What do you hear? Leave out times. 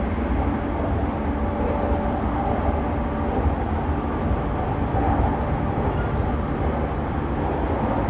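JR East E217 series electric train heard from inside motor car MoHa E217-46 while running between stations: a steady rumble of wheels on rail with a faint, steady motor whine.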